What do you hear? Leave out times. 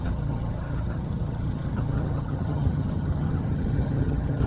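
Benelli TRK 502X's parallel-twin engine running as the motorcycle is ridden, over a steady low rumble.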